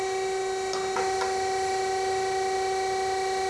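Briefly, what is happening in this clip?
Metal clanks and knocks as a bending tool and cheater bar are worked against an aluminium propeller blade to adjust its pitch by hand.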